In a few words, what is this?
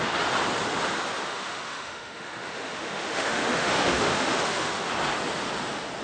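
ocean surf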